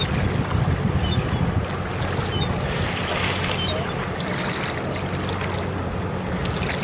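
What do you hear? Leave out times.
A tug's diesel engine drones steadily across the water while it tows a log boom, heard as a constant low hum. Faint high chirps come and go over it.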